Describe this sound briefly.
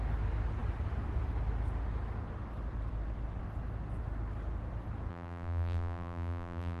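Steady low rumble and hiss of motor noise from a long river barge under way, mixed with road traffic.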